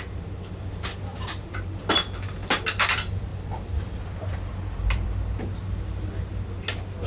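Ceramic plates and bowls clinking and knocking as dishes are set out and food is plated, with a cluster of sharp clinks one and a half to two and a half seconds in, over a steady low hum.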